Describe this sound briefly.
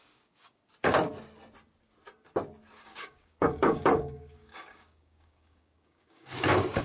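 Hand work on carbon fiber parts: a series of short rubbing and scraping strokes with a few sharp clicks.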